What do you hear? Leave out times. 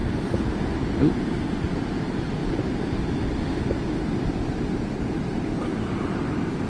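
Steady low rumbling background noise, even in level throughout, with a few faint clicks.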